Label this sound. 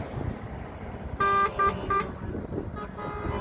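truck horn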